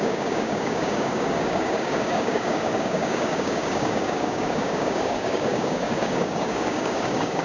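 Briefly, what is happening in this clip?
New York City Subway trains running past, steel wheels clattering over rail joints and switches.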